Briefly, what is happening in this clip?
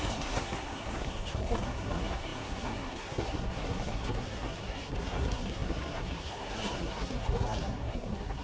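Pakistan Express passenger coach in motion, heard from its open doorway: a loud, steady running rumble of wheels on track and rattling coachwork.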